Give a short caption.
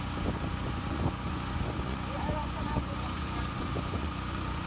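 A vehicle's engine running steadily as it drives through heavy rain on a wet road: a continuous low hum with a faint steady whine, and many small ticks and taps throughout.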